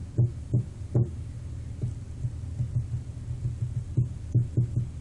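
Irregular soft knocks of hands or fingers tapping on a tabletop, several in the first second and a few more about four seconds in, over a steady low hum.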